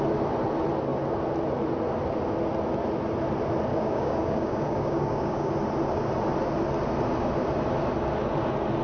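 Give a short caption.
F-16 fighter jet's engine and airflow noise heard inside the cockpit during display manoeuvres: a loud, steady rush.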